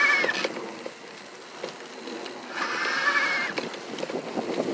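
Bafang M600 mid-drive e-bike motor whining under power in two pulls: a rising whine that ends about half a second in, then a second whine of about a second near the middle. Between them the bike rattles over rough grass.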